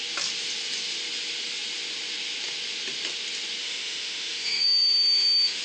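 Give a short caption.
PVC sump-pump discharge pipe being handled and fitted onto a submersible pump: scattered scraping, rubbing and knocks of plastic pipe on pump and floor over a steady hiss and faint hum.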